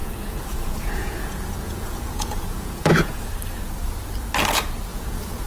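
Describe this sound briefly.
Handling sounds from a jar of old slime.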